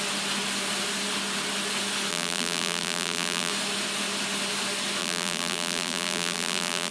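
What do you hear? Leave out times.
Excavator's diesel engine idling steadily, a constant low hum over an even mechanical noise.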